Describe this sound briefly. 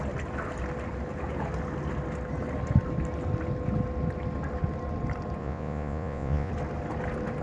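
Speed Runner 3 high-speed ferry approaching, its engines a steady drone with a held tone, over wind on the microphone and lapping water.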